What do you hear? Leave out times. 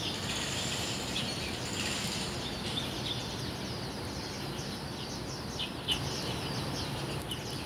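A flock of small birds chirping and calling in the trees, many short overlapping chirps, over a steady outdoor background rumble.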